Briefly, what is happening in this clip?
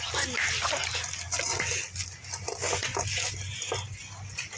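Pav buns frying in shallow oil in a pan over a wood fire: a faint sizzling hiss broken by sharp pops and crackles.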